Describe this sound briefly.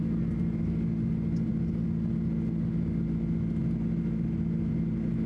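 Boeing 767-300's jet engines heard from inside the cabin during the climb after takeoff: a steady drone with several low humming tones over a broad rush.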